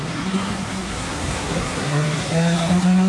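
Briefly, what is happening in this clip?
Lamborghini Aventador V12 engine running at low revs as the car moves off slowly.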